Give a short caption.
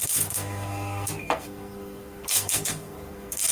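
Electric arc welding: the arc crackles and sputters in several short bursts, tack welds.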